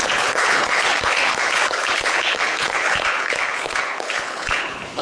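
Audience applauding, the clapping dying away about five seconds in, then only faint rustling.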